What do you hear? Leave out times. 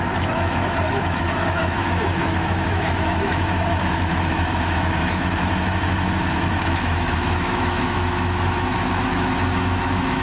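Heavy diesel engines of a tracked excavator-dozer and a dump truck running under load as the overturned truck is righted.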